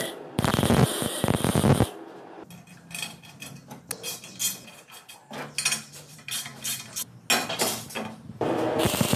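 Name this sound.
welder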